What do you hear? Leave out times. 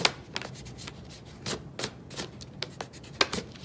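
Pencil eraser rubbing back and forth on a paper plate in short, irregular scrubbing strokes, rubbing out pencil guide lines.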